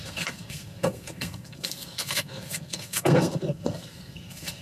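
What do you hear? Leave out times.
Scattered knocks and clatter of tools and gear being handled and moved around a workshop.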